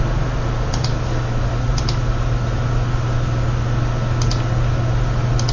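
Computer mouse clicking four times, each a quick press-and-release double click, over a steady low hum.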